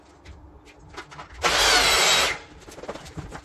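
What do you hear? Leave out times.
Repeated knocks and taps of tools on vinyl plank flooring during installation.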